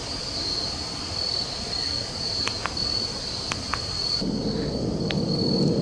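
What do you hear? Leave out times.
Insects trilling in a steady high chorus that pulses evenly.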